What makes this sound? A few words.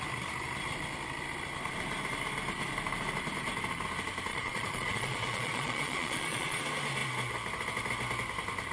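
jet ski engine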